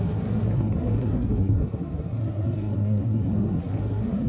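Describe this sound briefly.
ATV engine running loud.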